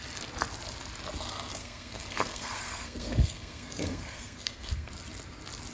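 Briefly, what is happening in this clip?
A thick biko mixture of glutinous rice in coconut milk and brown sugar bubbles and sizzles softly in an aluminium pot over a steady low hum.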